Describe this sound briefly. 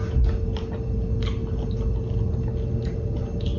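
A person chewing a mouthful of food with the mouth closed: faint, irregular wet chewing sounds and small crisp clicks.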